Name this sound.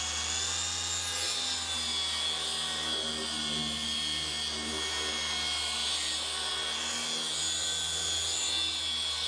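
polisher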